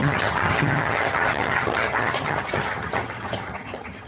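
Audience applauding, the clapping gradually fading away toward the end.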